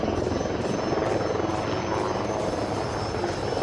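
HAL Light Combat Helicopter Prachand in flight: the steady rotor chop and engine noise of the twin-turboshaft attack helicopter passing close by.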